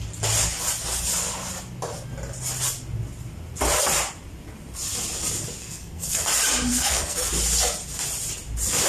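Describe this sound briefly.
Plastic wrapping rustling and polystyrene foam packaging scraping as a boxed monitor is unpacked by hand, in a string of short bursts.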